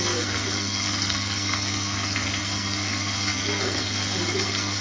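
Aquarium pump running with a steady low hum, and water trickling in the tank.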